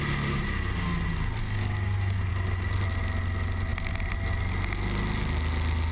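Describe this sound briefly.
Cruiser motorcycle engine running under way on a winding road, its note rising and falling repeatedly as the throttle is opened and eased, with a steady rush over it.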